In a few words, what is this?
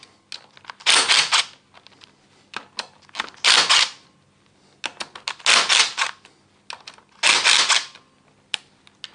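ratchet wrench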